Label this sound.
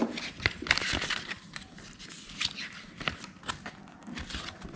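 packaging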